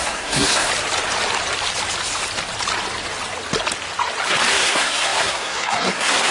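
River water running, with a few short splashes: one about half a second in and several more in the second half.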